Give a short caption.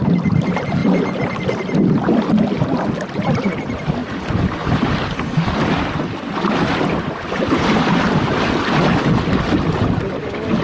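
Water rushing and splashing along the hull of a small wooden sailing dinghy moving briskly under sail, swelling in surges, with wind buffeting the microphone.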